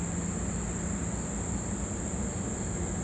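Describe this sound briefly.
Chorus of insects, likely crickets, making a continuous high-pitched buzz, with a steady low hum beneath it.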